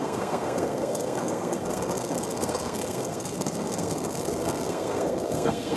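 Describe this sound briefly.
Knobby bicycle tyre rolling over grass and a dirt path, with the bike rattling and wind on the microphone in a steady rush.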